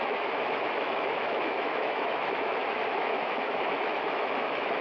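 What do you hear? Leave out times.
Small waterfall splashing down a rock face into a shallow pool: a steady sound of falling water with no let-up.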